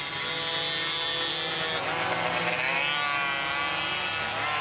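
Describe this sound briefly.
Several pocketbikes' small two-stroke engines buzzing at high revs as they race around the circuit. Their pitch repeatedly rises and falls and overlaps as the bikes accelerate, brake for corners and pass by.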